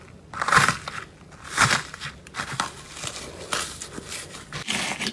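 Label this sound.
slime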